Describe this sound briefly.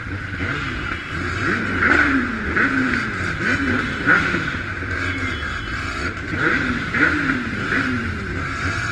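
Scooter and motorcycle engines running at low speed in a slow procession, with repeated throttle blips whose pitch falls away each time. There is a steady higher drone underneath.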